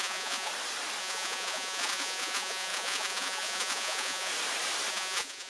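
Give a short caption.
Mountain river running over rocks.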